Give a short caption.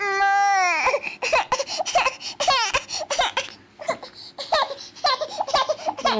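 Baby of about eight and a half months vocalising.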